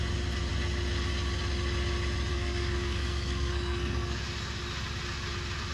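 Diesel locomotive engine running steadily close by: a heavy low rumble with a steady hum over it, easing slightly about four seconds in.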